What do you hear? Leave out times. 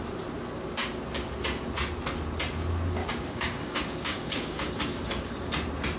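Chef's knife chopping on a plastic cutting board.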